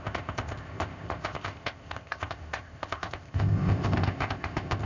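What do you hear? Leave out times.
Two metal spatulas chopping and tapping ice cream against a frozen steel cold plate for rolled ice cream: a fast, irregular run of sharp metal clicks.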